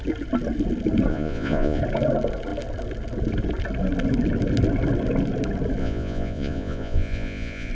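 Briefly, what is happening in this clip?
A scuba diver's regulator heard underwater.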